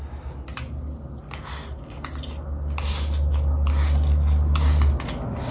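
A person eating from a metal bowl: chopsticks clicking against the bowl, with slurping and chewing, over a low steady hum that drops away about five seconds in.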